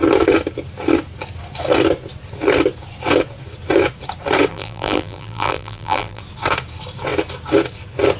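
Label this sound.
ice chewing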